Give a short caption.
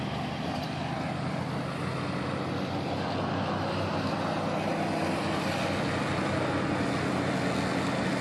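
Hustler Super Z zero-turn mower's engine and spinning deck blades running at full speed while it cuts tall dry grass. The sound is loud and steady.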